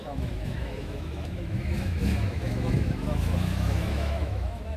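A motor vehicle passing close by on a city street: a low engine rumble swells from about one and a half seconds in and eases near the end, over the chatter of people walking past.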